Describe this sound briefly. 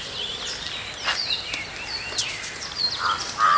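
Outdoor birdsong: many small birds chirping and calling, with crows cawing in short runs now and then.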